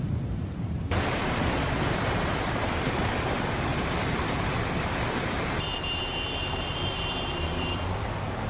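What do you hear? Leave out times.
Rainstorm.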